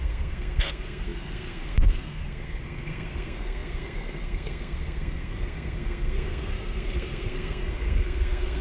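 Steady rush of airflow in the cockpit of an ASK 13 glider in flight, a hiss over a low rumble. A single sharp knock about one and a half seconds in is the loudest sound.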